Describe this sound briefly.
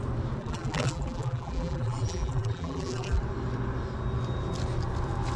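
A fillet knife cutting a black drum, with irregular sharp crunches and scrapes as the blade works through the scales and along the ribs, over a steady low hum.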